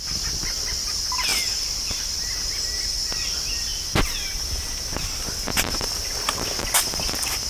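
A steady high-pitched drone of insects, with faint bird chirps in the first few seconds. A few sharp clicks stand out: one about four seconds in, then a couple more around six and seven seconds.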